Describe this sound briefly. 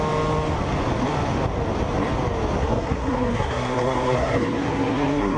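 Dirt bike engine heard from the rider's seat, revving up through the gears: its pitch climbs and drops back at each shift, several times over, with a steady rush of wind noise underneath.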